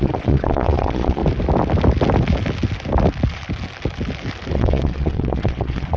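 Wind buffeting the phone's microphone in irregular gusts, with several loud surges.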